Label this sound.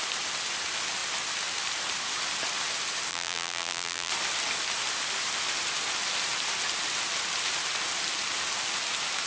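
rain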